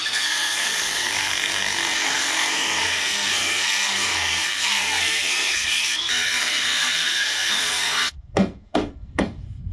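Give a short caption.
Power saw cutting through wood in three long runs.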